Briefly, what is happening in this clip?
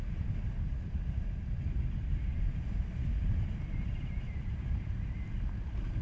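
Dirt bike being ridden on a gravel road: a steady, unchanging low rumble of engine and wind buffeting on the bike-mounted camera's microphone.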